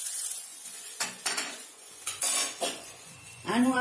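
A fading sizzle as hot ghee and milk soak into coarse gram flour, then a few sharp clinks and scrapes of metal utensils against a steel pot as the mixture is stirred, the loudest about two and a half seconds in.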